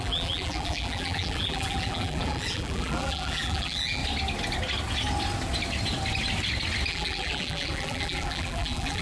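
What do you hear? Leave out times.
A flock of Java sparrows chirping constantly, many short high calls overlapping, over a low steady rumble.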